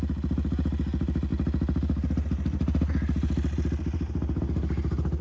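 ATV engine idling with a steady, even low pulse.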